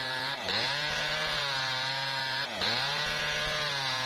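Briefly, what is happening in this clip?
Small two-stroke Maestro mini chainsaw ripping a coconut-palm trunk lengthwise at high revs.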